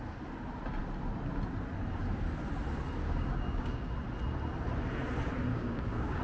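Road traffic on a street: a steady low rumble with a passing car's engine and tyre noise swelling near the end.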